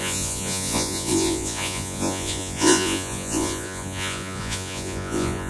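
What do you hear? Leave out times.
Garlic cloves and dried red chillies being stirred in hot oil with a stainless steel slotted spatula in a non-stick pan.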